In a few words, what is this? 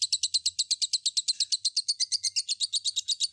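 lovebird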